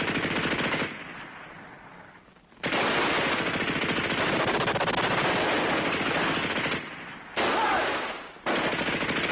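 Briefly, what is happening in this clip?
Sustained machine-gun and rifle fire of a battle, broken by a few brief lulls.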